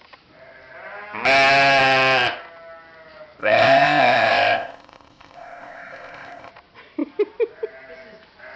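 Sheep bleating: two loud, drawn-out bleats of about a second each, a couple of seconds apart, then fainter bleats. Near the end come four quick sharp clicks.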